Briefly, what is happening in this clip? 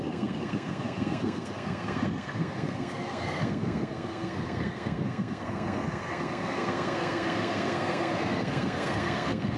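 Boeing 747-400's four jet engines running at taxi power: a steady rumble and hiss with a high whine that slowly rises and falls in pitch.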